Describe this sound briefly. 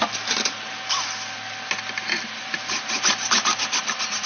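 Hands working on an open aluminium inverter casing: scraping and knocks on the metal.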